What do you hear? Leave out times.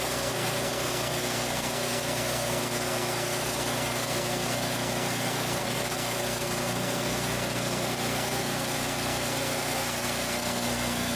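Snow blower's small engine running steadily at working speed.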